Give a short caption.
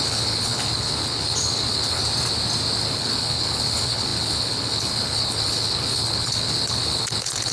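Steady, high-pitched insect chorus in the woods. A few faint clicks are scattered through it.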